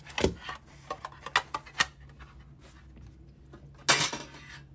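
Light metallic clinks and knocks of a metal trading-card tin and cards being handled on a desk, the sharpest about half a second in. A short rustling scrape comes a little after four seconds in.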